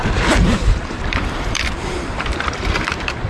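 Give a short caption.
Shallow seawater lapping and sloshing around a wading angler, with a low rumble of wind on the microphone.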